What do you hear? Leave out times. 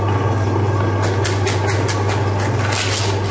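Electric meat grinder's motor running with a steady hum while colourful ice cream cones clatter in its metal hopper and crunch in the auger.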